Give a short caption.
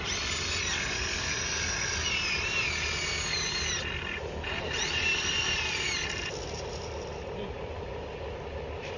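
Radio-controlled excavator's electric motors and gearing running with a steady whirring hum as the arm digs and swings, with whining tones that rise and fall in pitch as the load changes.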